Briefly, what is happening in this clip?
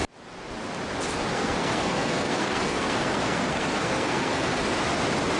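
Ocean surf washing steadily onto the beach.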